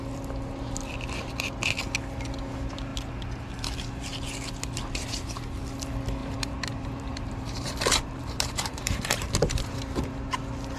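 A knife scraping and crackling as it cuts through a barracuda's scaly skin and along its rib bones on a cleaning board, in bursts of small scratchy clicks. A steady low hum runs underneath.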